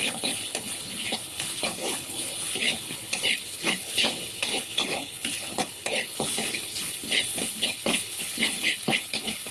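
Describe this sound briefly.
A metal spatula scraping and tapping around a metal wok in quick, irregular strokes, stirring sliced shallots, garlic and ginger over a steady sizzle as they fry in a little oil until golden.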